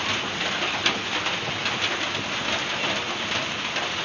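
Steady rain, an even hiss with a sharp tick about a second in.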